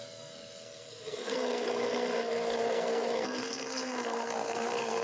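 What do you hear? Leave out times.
12 V RS-775 DC motor driving a small 3D-printed centrifugal water pump, its steady whine mixed with water churning and splashing in a bucket.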